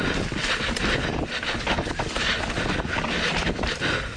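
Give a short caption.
Downhill mountain bike rolling fast over a rough dirt trail: knobby tyres on loose dirt and leaves, with the bike rattling and clattering over bumps throughout, and wind buffeting the microphone.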